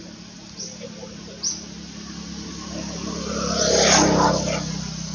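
A motor vehicle passing by, swelling to a peak and fading away over about two seconds, over a steady low hum, with a few short high chirps.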